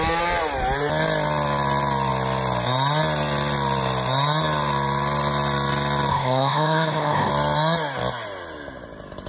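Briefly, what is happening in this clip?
Two-stroke chainsaw cutting into a tree trunk at full throttle, its pitch sagging and recovering again and again as the chain bites.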